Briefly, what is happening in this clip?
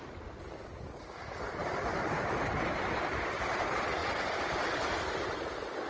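Small Black Sea waves breaking and washing up a sandy beach.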